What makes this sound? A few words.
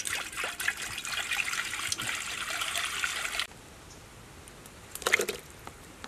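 pouring water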